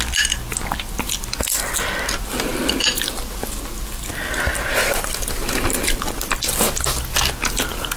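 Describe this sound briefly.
Close-up eating sounds of crab shell and claw pieces being bitten and crunched, with chewing between many sharp irregular cracks.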